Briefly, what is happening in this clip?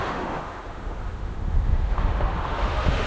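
Small waves lapping and washing on a sandy shore in several soft swells, with wind rumbling on the microphone.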